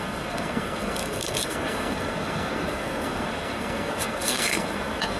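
Large knife blade scraping and slicing the skin off a jicama root: a few short, high-pitched peeling strokes and one sharp click, over a steady background hiss.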